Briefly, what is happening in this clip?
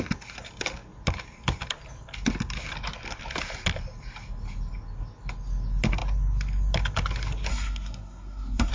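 Typing on a computer keyboard: irregular keystrokes at an uneven pace, a few taps louder than the rest.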